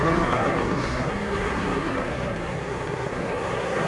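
New Holland T5 140 tractor's diesel engine idling steadily.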